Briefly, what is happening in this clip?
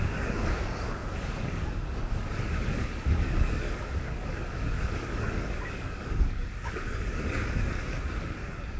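Small sea waves washing onto a sandy shore, with wind rumbling on the microphone.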